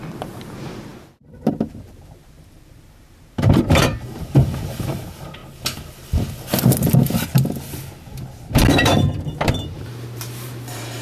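Irregular knocks and clattering in several loud bursts as things are handled and shifted about inside a refrigerator, with a steady low hum near the end.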